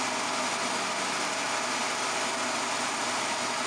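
Vertical milling machine running steadily: an even motor hum under a broad hiss, with no cutting strokes or impacts.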